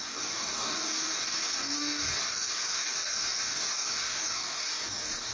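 Steady high hiss of steam from a standing Austerity 0-6-0 saddle tank steam locomotive, swelling over the first couple of seconds and easing off slightly toward the end.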